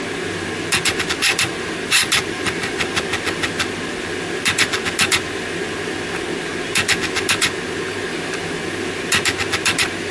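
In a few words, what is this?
clicks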